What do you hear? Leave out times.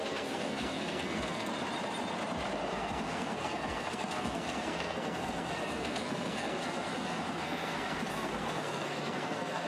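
Amtrak passenger train at a grade crossing.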